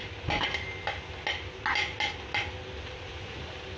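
A metal slotted spatula clinks and knocks against a steel karahi and a serving bowl as chopped spring onions are scraped into the pan of vegetables. There are about seven short, ringing knocks in the first two and a half seconds, then it goes quiet.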